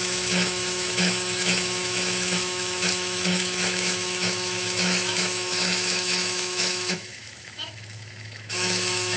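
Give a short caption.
Stick arc welding on a truck's rear axle housing, welding the axle tube in place. The arc crackles and hisses over a steady electrical buzz in three runs.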